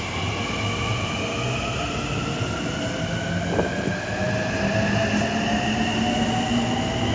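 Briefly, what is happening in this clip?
Long Island Rail Road electric train pulling out of the station. Its motors whine in several tones that rise steadily in pitch as it gathers speed, over the low rumble of the wheels on the rails.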